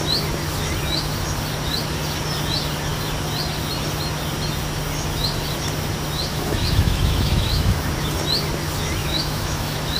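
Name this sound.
bird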